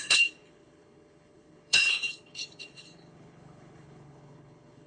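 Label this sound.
metalworking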